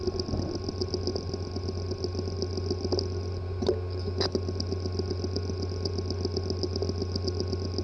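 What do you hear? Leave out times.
Hard drive with a physically damaged disk assembly running.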